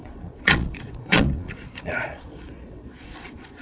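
Plastic wheel trim being pressed onto a car's steel wheel: two sharp knocks about two-thirds of a second apart in the first half, with lighter clicks and ticks around them.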